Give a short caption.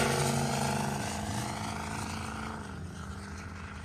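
Mud bog race truck's engine running at high revs on its pass down the track, the pitch wavering as it pulls through the mud.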